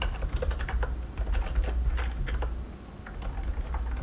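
Typing on a computer keyboard: a fast, uneven run of key clicks, over a steady low hum.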